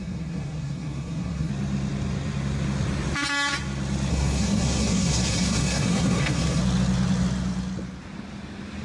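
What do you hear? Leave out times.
Heavy diesel trucks passing close by with engines rumbling, and short truck horn blasts.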